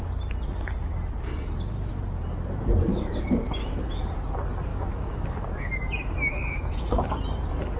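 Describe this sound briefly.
Birds chirping and singing in short bursts over a steady low rumble, with a few soft thumps.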